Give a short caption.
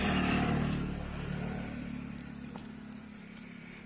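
A motor vehicle driving past.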